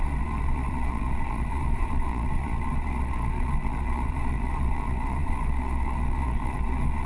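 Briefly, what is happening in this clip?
Yamaha FZ6's inline-four engine idling steadily in neutral with the bike at a standstill, heard up close from its fuel tank.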